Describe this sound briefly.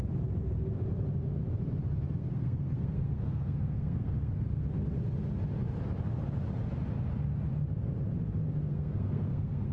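Car engines and exhausts in a slow procession through an underground parking garage: a steady low rumble.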